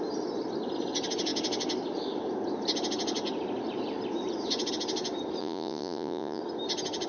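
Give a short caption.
Small songbirds calling around hanging seed feeders.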